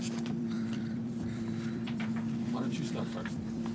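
A steady low hum runs under faint room noise and distant murmured voices. The hum stops at the very end, as a voice comes in close to the microphone.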